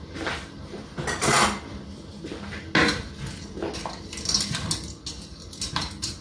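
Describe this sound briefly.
Wooden spoon knocking and scraping against a stainless steel pot as spaghetti is stirred into the water: scattered clicks and taps.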